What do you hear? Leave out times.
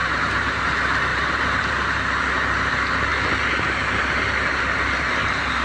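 Steady outdoor background hiss.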